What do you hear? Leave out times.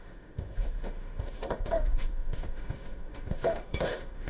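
A bowl clinking and scraping against a stainless steel stand-mixer bowl and its wire whisk as dry powder is tipped and tapped out of it.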